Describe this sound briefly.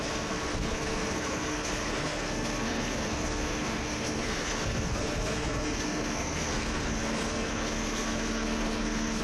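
Hydraulic cardboard baler and its infeed conveyor running: a steady mechanical hum and hiss.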